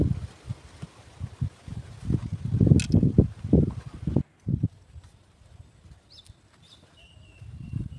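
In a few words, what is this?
hatchet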